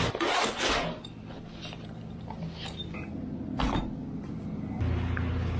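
A fabric bag rustles and zips in several quick strokes as a laptop is unpacked onto a wooden table. About three and a half seconds in there is a single sharp knock. A steady low hum runs under the start and the end.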